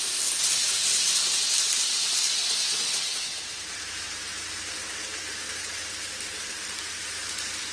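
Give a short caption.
N-gauge model of a Tobu 500 series Revaty train running on layout track: a steady hissing whir of its motor and wheels on the rails.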